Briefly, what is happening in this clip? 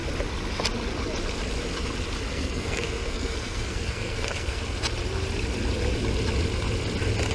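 Steady rush of a small waterfall and shallow creek running over rocks.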